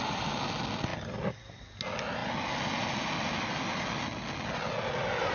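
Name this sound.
propane torch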